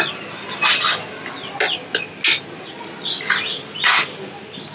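Baby macaque suckling milk from a plastic feeding bottle: a string of short, wet sucking smacks, about six across a few seconds. Faint bird chirps sound behind them.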